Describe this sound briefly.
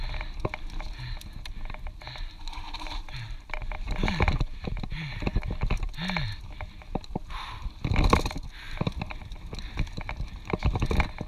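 Mountain bike ridden fast over a rough dirt trail: tyres rolling and the bike rattling, with frequent sharp knocks and clunks over bumps and roots, over a steady low rumble of vibration and wind on the microphone.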